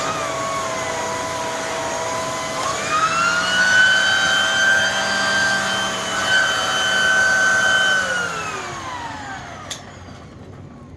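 LG Kompressor upright vacuum running with its hand turbo tool on the hose: a steady motor whine that rises in pitch about two seconds in and holds. Near the end the whine falls in pitch and dies away as the motor winds down, followed by a single click.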